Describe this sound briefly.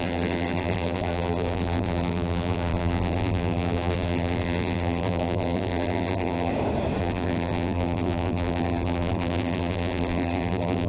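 Double-stack intermodal container well cars rolling past at speed: a steady rumble of steel wheels on rail, with clickety-clack over the joints and thin high wheel squeal.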